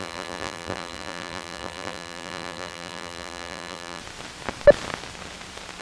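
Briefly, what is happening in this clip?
Optical soundtrack noise from the head of a 16mm film print: faint crackle and scattered clicks over the countdown leader.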